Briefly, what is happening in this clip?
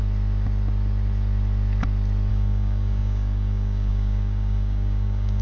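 Steady electrical mains hum with a buzzy stack of overtones.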